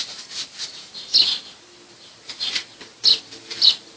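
A small bird chirping a few times, short high chirps spaced about a second or two apart over a quiet room.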